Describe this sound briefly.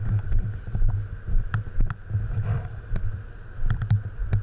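Wind rushing over the microphone of a paraglider pilot's camera in flight.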